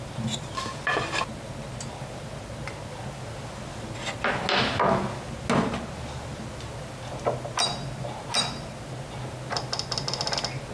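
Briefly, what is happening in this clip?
Kitchen handling sounds as frozen croissants are unpacked: a cardboard carton and plastic bag rustling, with scattered light knocks and clicks as pieces are set on a wooden plate.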